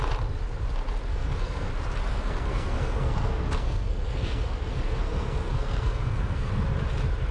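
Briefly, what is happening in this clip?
Wind buffeting the microphone: a steady, fluttering low rumble, with a couple of brief clicks.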